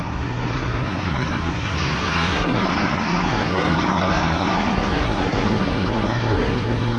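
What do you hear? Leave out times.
Motorcycle riding at road speed: engine running steadily under heavy wind noise on the microphone, its pitch rising and falling a few times as the throttle changes.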